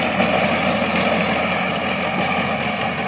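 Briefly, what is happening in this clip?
Tractor diesel engine running steadily under load while pulling a rotary tiller through the soil. It grows louder.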